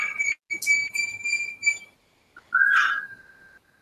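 High whistled notes: several short notes on one pitch in the first two seconds, then a single lower, longer note about three seconds in.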